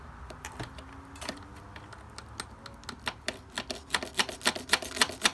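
Irregular metallic clicking of a key being wiggled and turned in a Kawasaki Z1000's ignition lock cylinder, which is sticking after graphite lube was packed into it. The clicks are sparse at first and come quickly and close together over the last couple of seconds.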